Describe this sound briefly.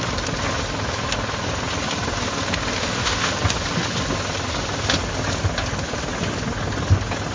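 Small red farm tractor's engine running steadily as it hauls a load of harvested corn, with scattered short knocks and rattles over the engine.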